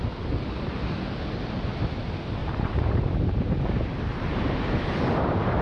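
Ocean surf breaking and washing over shoreline rocks, with wind buffeting the microphone. A wave surges in and grows louder about five seconds in.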